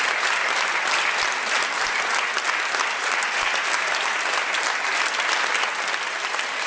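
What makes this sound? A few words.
applause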